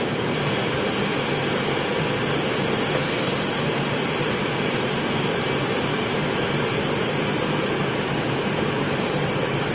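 Steady, even hiss with a faint low hum: background room noise.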